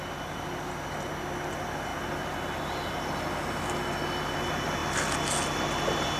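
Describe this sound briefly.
Steady engine drone: a low hum with a thin high whine above it, growing louder throughout.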